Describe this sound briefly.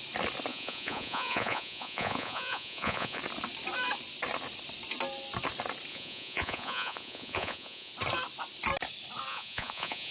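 Chickens clucking, with irregular sharp knocks throughout, some of them loud, over a steady high hiss.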